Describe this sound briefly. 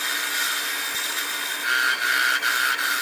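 Wood lathe running with a steady tone while sandpaper rubs against the spinning wooden blank.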